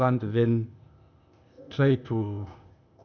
Antony Ncube translates and summerizes what Ottilia said...
Binga, Zimbabwe